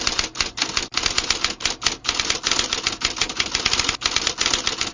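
Typewriter keys clacking in a rapid run of keystrokes, with short breaks about one and two seconds in, stopping just before the end.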